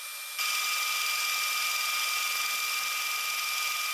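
CNC milling spindle running with a steady high whine over hiss while machining aluminium plate; the sound steps up abruptly in level about half a second in.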